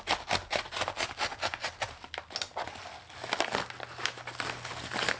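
Bubble-lined kraft-paper mailer being pulled open by hand: a dense run of sharp paper crinkles and crackles that thins out after about three seconds.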